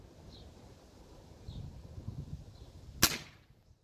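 Gamo Mach 1 break-barrel air rifle firing a single shot: one sharp crack a little over three seconds in.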